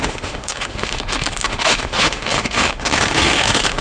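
Paper takeaway bag crinkling and rustling as it is opened and the paper wrapped around a burger is pulled back, with quick irregular crackles that are densest near the end.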